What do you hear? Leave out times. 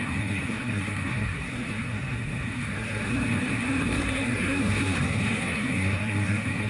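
Enduro motorcycle engine heard from the bike's own camera while riding, the revs rising and falling as the rider works the throttle, with wind on the microphone.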